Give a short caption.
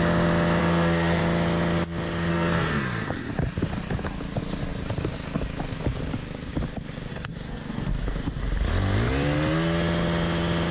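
Stihl KM 90 R power head driving an articulating hedge trimmer attachment.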